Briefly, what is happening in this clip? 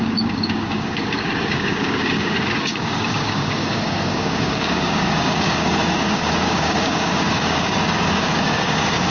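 Deutz-Fahr Agrotron 180.7 tractor's six-cylinder diesel running steadily under load while it pulls an Amazone ADP 3000 Special power harrow and seed drill through the ground.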